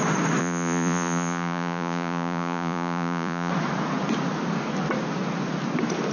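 Pot of stew cooking over an open wood fire, with a steady hiss and a handful of sharp clicks and taps from a metal ladle against the wok. A thin high buzz fades out about a second in.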